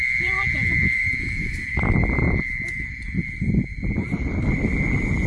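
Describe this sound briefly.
A steady, high-pitched night chorus of frogs and insects. Under it runs a heavy low rumble of the microphone being handled and carried while wading.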